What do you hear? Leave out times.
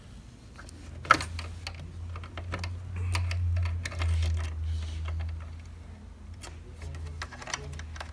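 Small metal parts clicking and tapping as a wire finger guard and its presser-foot screw are handled and fitted onto a home sewing machine's presser bar.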